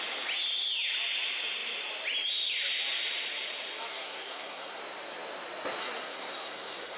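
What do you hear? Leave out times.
Spectators' shrill whistles over crowd noise in a pool hall.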